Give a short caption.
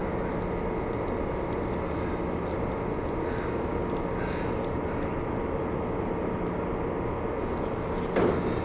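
A steady mechanical drone with a constant hum, like a machine or engine running nearby, unchanging throughout. A few short sharp knocks stand out.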